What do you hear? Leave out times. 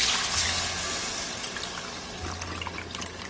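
Chicken broth trickling from a carton into a measuring cup.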